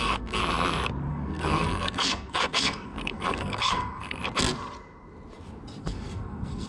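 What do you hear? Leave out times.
Ryobi cordless impact driver driving screws into the wooden frame of a fence panel.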